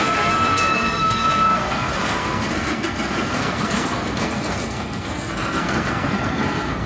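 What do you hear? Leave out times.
Freight train cars rolling past close by: steady rumble and clatter of steel wheels on the rails.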